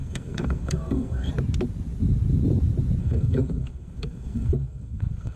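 Steady low rumble of wind and water on a kayak-mounted camera, loudest in the middle, with scattered sharp clicks and knocks of rod-and-reel handling during a fight with a hooked redfish.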